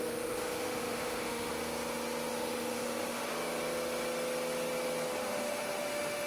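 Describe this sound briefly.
Bosch Aquatak electric pressure washer running steadily under load, its motor and pump giving a constant hum while the water jet hisses against the outdoor AC unit's condenser coil.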